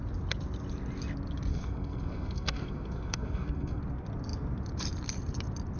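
Baitcasting reel and fishing tackle being handled while a small yellow perch is brought in: scattered sharp clicks and small rattles over a steady low rushing background.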